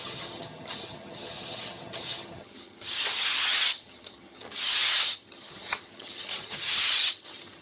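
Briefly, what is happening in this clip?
Bristles of a handmade stitched broom sweeping across a plank floor.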